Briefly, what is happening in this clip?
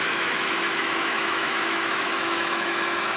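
Oxy-Dry Workhorse upright vacuum cleaner running steadily as it is pushed over carpet, a constant motor hum with a steady whine.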